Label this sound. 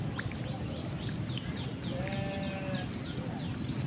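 animal call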